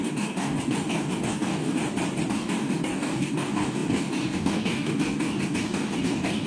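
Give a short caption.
A marching drum line beating a fast, steady rhythm on its drums.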